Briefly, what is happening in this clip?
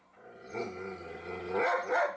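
German Shepherd dog barking several times, in short loud barks and drawn-out calls.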